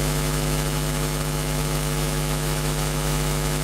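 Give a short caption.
Steady electrical mains hum with a faint hiss, unchanging throughout.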